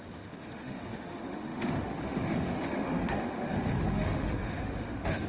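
Konstal 805N tram passing close by, its running rumble building up and then easing, with four sharp clacks of the wheels on the track.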